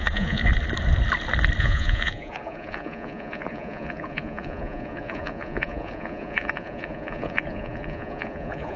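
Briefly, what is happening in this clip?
Underwater sound picked up by a camera held below the surface over a coral reef: a muffled wash of water with scattered crackling clicks throughout.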